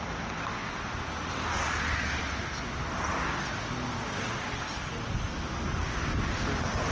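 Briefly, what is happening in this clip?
Roadside traffic: cars and other motor vehicles passing along a paved road one after another in several swells.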